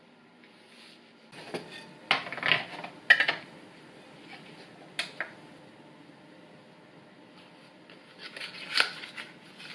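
Kitchen handling sounds over a faint steady hum: a few sharp knocks and rustles about one and a half seconds in, a single click a little later, then the crinkling rustle of a small dry-yeast packet being handled near the end.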